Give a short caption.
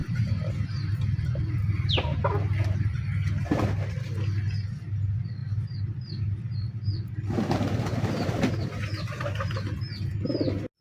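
Pigeons cooing low and steadily.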